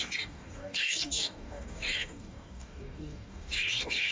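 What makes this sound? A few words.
budgerigar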